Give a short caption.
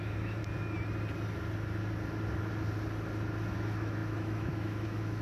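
Mercury outboard motor running steadily at speed while towing, a constant low hum, over the rush of the boat's wake and wind on the microphone.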